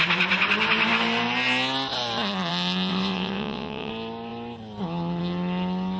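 A VW Polo and a Citroën Saxo launching hard in a quarter-mile drag race, with tyres squealing in wheelspin for the first two seconds as the engine note climbs. Two upshifts follow, about two and five seconds in; each drops the pitch before it climbs again.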